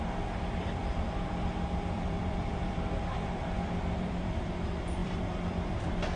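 Steady hum of a Kawasaki C151 metro train standing at the platform with its doors open, its onboard equipment giving a few steady low tones. A couple of sharp knocks come near the end as the doors start to close.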